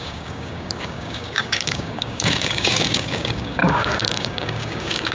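A string of short crackles and rustles, starting about one and a half seconds in, as garden plants and a woven plastic shopping bag of picked vegetables are handled.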